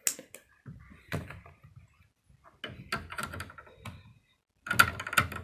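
Plastic Lego pieces clicking and clattering as a hand handles and fits a small part. A few scattered clicks, then quicker runs of clicks about three seconds in and again about five seconds in.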